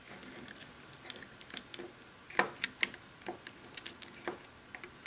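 Small plastic clicks and taps as hands fit the battery compartment cover back onto a wireless hitch camera's plastic housing. The clicks come irregularly, the two sharpest a little past halfway.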